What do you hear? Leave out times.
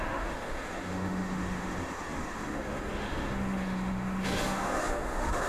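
Electric motor whine of a Talaria Sting e-moto under throttle, over wind and tyre rumble.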